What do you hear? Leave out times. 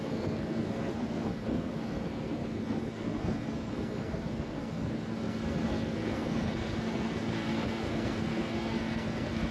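Small boat's outboard motor running steadily at cruising speed, with wind buffeting the microphone and water rushing past the hull.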